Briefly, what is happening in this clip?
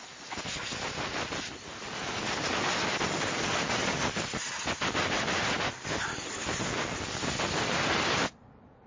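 Compressed-air blow gun hissing as it blasts dust and dirt off a rusty lawnmower, with a few brief breaks in the stream.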